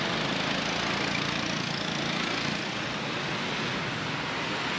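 A small engine running steadily under a constant noisy background, its low hum plainest in the first half.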